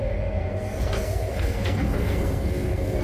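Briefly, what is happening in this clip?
A 2004 MP indirect hydraulic lift.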